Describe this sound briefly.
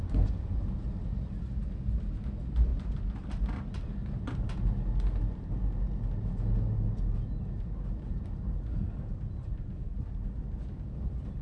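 Great Orme Tramway's cable-hauled tramcar running downhill on its rails: a steady low rumble with scattered clicks and knocks.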